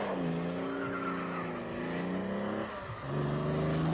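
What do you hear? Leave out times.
Two sports cars, an Aston Martin DB5 and a Ford Mustang, driving hard, their engines revving up and down through gear changes.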